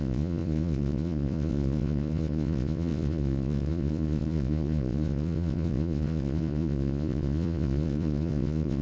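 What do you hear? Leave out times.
Boeing 737-800 cabin noise: the CFM56-7B turbofans and airflow make a loud, steady low drone, heard from inside the passenger cabin.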